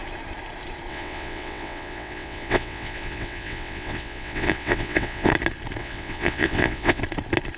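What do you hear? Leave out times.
Mountain bike rolling fast down a gravel track: steady rolling noise.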